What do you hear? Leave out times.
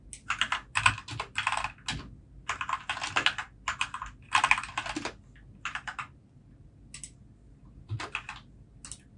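Typing on a compact keyboard.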